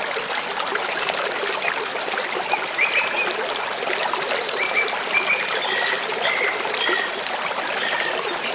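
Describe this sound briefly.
A steady hiss like trickling water.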